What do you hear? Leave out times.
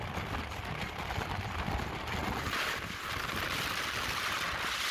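42-foot Fountain Lightning powerboat running fast over open water: a steady engine drone under heavy wind and water rush.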